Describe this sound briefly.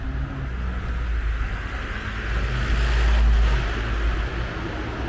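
Street traffic: cars driving past on the road beside the pavement.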